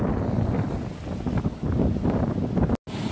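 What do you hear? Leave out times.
Wind buffeting a phone microphone over the wash of surf breaking in the shallows, loud and gusty.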